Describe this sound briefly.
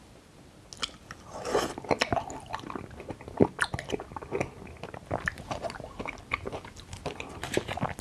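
Close-miked chewing and biting of mouthfuls of cubed red dragon fruit (pitaya), with many irregular sharp clicks and wet mouth sounds.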